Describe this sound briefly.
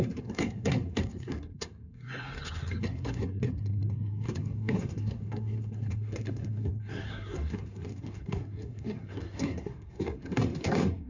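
Irregular plastic knocks and scraping as a car's fuel pump module, float arm included, is worked by hand out of the fuel tank opening.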